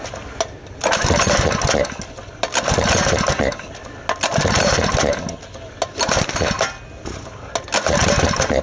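Small four-stroke engine fed HHO (hydrogen-oxygen) gas, being pull-started with its recoil starter: five pulls about a second and a half apart, each cranking it over briefly without it catching. Starting is erratic, which the owner puts down to sparks firing at the wrong moment.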